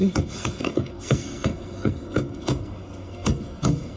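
Brick hammer's chisel blade striking a hollow concrete block in light, steady taps, about three a second, chipping the block's end away to make an open-end block.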